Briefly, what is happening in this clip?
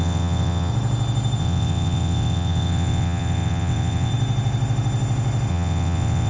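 Zanussi 7 kg front-loading washing machine on its spin cycle, the drum spinning at speed. It makes a steady loud hum with a fast, even pulse and a high motor whine above it, starting abruptly.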